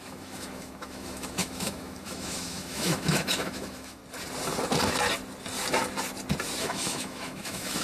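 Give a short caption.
Hands working a taped cardboard shipping box: a blade scraping along the packing tape, cardboard rubbing, and the flaps being pulled open.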